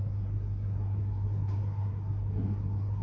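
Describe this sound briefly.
Steady low machine hum, with a few faint light clicks from metal fittings being handled.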